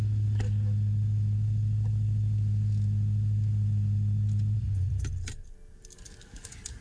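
ESS VT2-625 supercharged BMW E92 M3 S65 V8 idling steadily, then switched off about five seconds in. A few light clicks and rattles follow.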